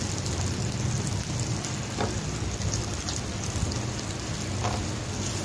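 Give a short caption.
Pork sizzling on an electric grill plate: a steady hiss.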